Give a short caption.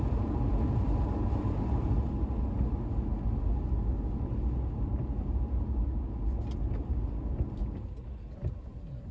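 Ford Crown Victoria heard from inside the cabin.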